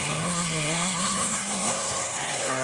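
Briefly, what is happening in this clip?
Vintage enduro motorcycle engines revving hard on a steep dirt hill climb, their pitch rising and falling as the throttle is worked.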